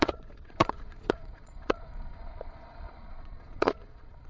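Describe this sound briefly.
A car driving slowly over a rough, rutted dirt track.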